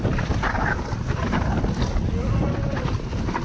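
Devinci Spartan enduro mountain bike rolling fast down a dirt trail: wind buffeting the microphone over the rumble of knobby tyres on dirt, with frequent short knocks and rattles from the bike over bumps.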